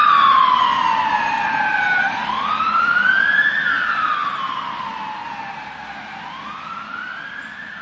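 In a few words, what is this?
ambulance siren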